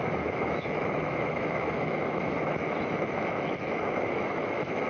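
Primus MFS multi-fuel stove's pressurised burner running steadily on kerosene, a constant rushing flame noise. It is in the kerosene transition stage, with the generator not yet fully hot.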